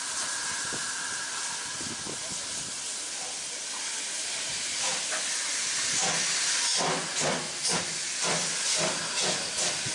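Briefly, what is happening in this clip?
Steam locomotive starting away: a steady hiss of steam.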